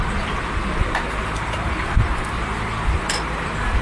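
Scattered small clicks and light knocks of hands handling a plastic blender motor base, with one sharper click about three seconds in.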